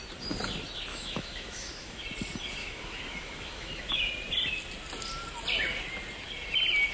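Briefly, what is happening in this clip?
Small birds chirping repeatedly in woodland.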